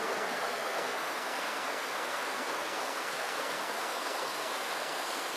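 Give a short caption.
Rushing water of a mountain stream, a steady noise.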